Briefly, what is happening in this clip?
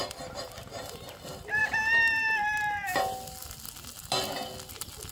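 A metal spatula scrapes and taps on a round iron griddle as an egg fries over a wood fire.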